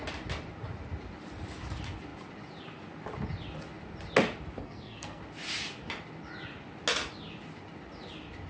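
Objects being handled and set down on a wooden table: a few sharp knocks, the loudest about halfway through and another near three-quarters, with a brief rustle of handling between them. Faint short downward-sliding bird chirps repeat in the background.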